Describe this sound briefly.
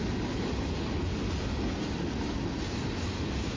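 Freight cars of a CSX train rolling past close by: the steady noise of steel wheels running on the rails.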